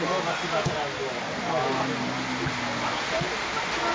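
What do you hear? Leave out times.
Football players and spectators shouting and talking over one another.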